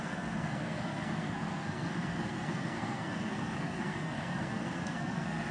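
Skid steer's engine running steadily at a constant speed, with no change in pitch or loudness.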